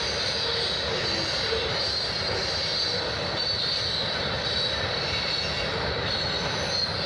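Freight train running past, a steady rumble with a constant high-pitched squeal from the wheels on the rails.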